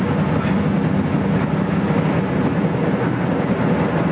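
Steady cockpit noise of an airliner in flight on approach: the rush of air past the nose and the drone of the engines and cabin systems, with a steady low hum.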